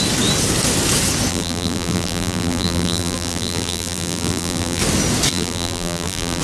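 Small birds giving short, high chirps, often two in quick succession, over a steady low rumble, with a few faint sharp clicks.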